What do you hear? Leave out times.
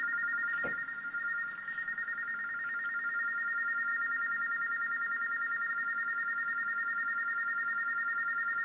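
RTTY data signal from an NTX2 radio transmitter module driven by an Arduino, received on a Yaesu transceiver in USB mode and heard from its speaker: two steady tones a few hundred hertz apart, warbling rapidly as the data keys between them.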